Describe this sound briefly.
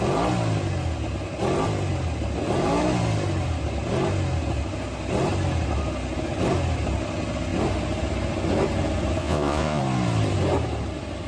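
Pramac Ducati Desmosedici MotoGP bike's V4 engine revved in about a dozen sharp throttle blips, each jumping up and falling back in pitch.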